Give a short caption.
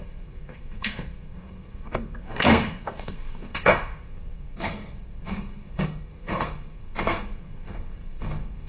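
Electric convector radiator's relay clacking on and off again and again, the clac-clac fault that keeps it from heating.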